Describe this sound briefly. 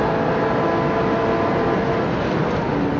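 Modified Porsche 997 GT3 RS Mk2's naturally aspirated 3.8-litre flat-six, heard from inside the cabin under hard acceleration on track. Its note climbs in pitch through the gears.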